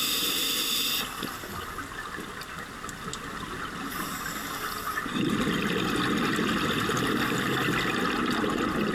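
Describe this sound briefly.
Scuba diver breathing through a demand regulator underwater, in a slow cycle.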